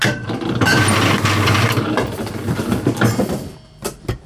Murvica Zapad, Brewery Brlog, Murvica, Croatia - Brewery
putting labels on bottles and packing them in boxes